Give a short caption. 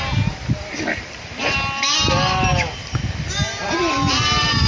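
A flock of sheep and goats bleating.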